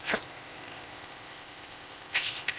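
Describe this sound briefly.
Soft rustling of shredded cheese being picked up off a plastic mat and scattered by hand.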